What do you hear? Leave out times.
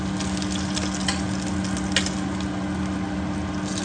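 Hot cooking oil poured over the skin of a roasted pork belly roll (bagnet), the skin sizzling and crackling with a few sharp pops as it puffs up crisp. A steady low hum runs underneath.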